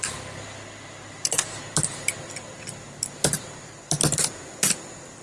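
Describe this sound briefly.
Typing on a computer keyboard: irregular runs of keystrokes with short pauses between them, as a line of code is entered.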